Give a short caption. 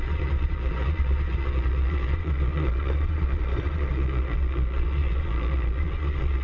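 Steady wind noise over a handlebar-mounted camera's microphone as a road bike rolls along at speed, mixed with road noise from the bike.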